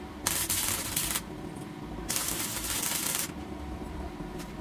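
Stick welder tack welding on a steel pipe: two bursts of arc crackle, each about a second long, the second a little longer.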